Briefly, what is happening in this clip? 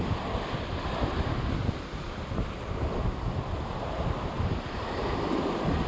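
Sea surf churning and breaking against shoreline rocks, with strong wind buffeting the microphone in gusts.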